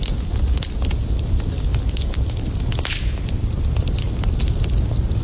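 Bonfire burning: a steady low rumble of flames with irregular sharp crackles and pops, the loudest a little after two and a half seconds in.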